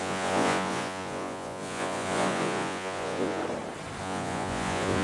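Small waves lapping and washing on a shallow sandy shore, faint, swelling and easing every couple of seconds, with some wind on the microphone.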